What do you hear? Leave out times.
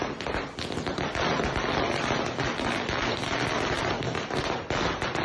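A 10,000-wala firecracker string going off in a rapid, unbroken chain of sharp bangs.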